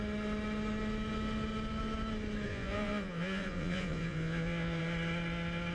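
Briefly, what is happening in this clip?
Club100 115cc TKM two-stroke kart engine running at racing revs, heard onboard.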